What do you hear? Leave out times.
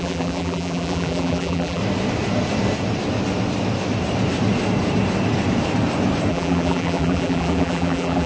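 GTHQ-500*2 two-line plastic bag making machine running at production speed: a loud, steady mechanical rumble and clatter from its rollers, film feed and seal-and-cut heads, with a fast even ticking running through it.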